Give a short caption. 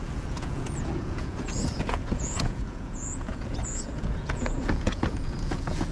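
Cardboard sneaker boxes handled and opened: scattered light knocks and rustles of cardboard over a steady low outdoor rumble.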